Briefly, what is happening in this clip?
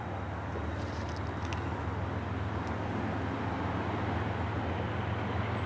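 Diesel locomotives of an approaching freight train: a steady low engine drone that grows slightly louder as the train nears.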